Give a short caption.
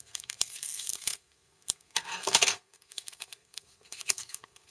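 Foil booster pack being handled and torn at its sealed top: scattered crinkles and clicks.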